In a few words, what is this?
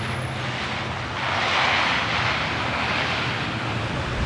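airplane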